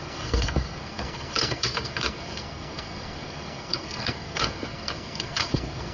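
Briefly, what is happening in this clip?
Irregular light clicks and taps of hands handling an electric fence charger's circuit board and plastic case.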